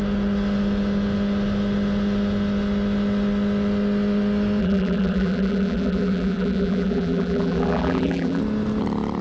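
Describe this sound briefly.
Honda CBR1000RR's inline-four engine running steadily at cruising revs under the rider.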